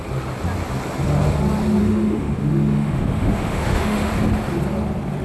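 Small ocean waves washing and splashing against a rocky seawall, with a surge about three and a half seconds in. Under it runs a low hum of notes that change pitch every second or so.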